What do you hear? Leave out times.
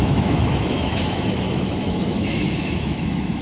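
Diesel multiple-unit passenger train running past along the platform, with engine hum and wheel noise on the rails and a couple of sharp clicks.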